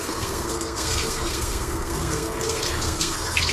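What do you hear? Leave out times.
Water running in a small tiled bathroom.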